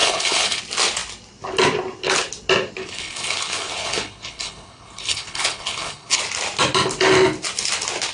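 Clear plastic toy packet crinkling as it is handled, snipped with scissors and pulled open, in irregular crackles with the loudest burst about six and a half seconds in.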